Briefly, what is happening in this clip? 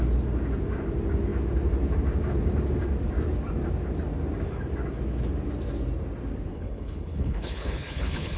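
Cabin sound of a Hyundai Global 900 CNG city bus, its engine running with a steady low drone that the uploader calls a strange engine sound.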